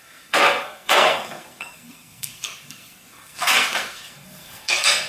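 Pedal wrench and BMX pedal knocking metal on metal as the drive-side pedal is worked loose from the crank arm: four sharp knocks spaced over a few seconds.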